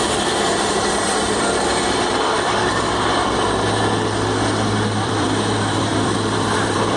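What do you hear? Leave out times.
An engine running steadily.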